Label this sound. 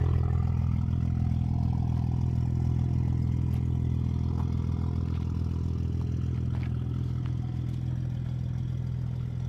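car exhaust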